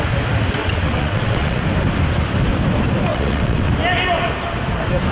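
Steady wind noise on the microphone with faint, distant players' voices; one short shout stands out about three and a half seconds in.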